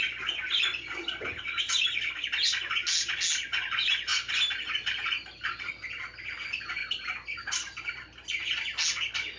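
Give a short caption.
Several budgerigars chattering and warbling without pause, with frequent short, sharp chirps and squawks over the top.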